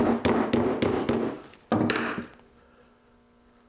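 Mallet tapping a greased polyurethane bushing half into the steel eye of a rear lower control arm: a quick run of taps, about four a second, then one last tap about two seconds in.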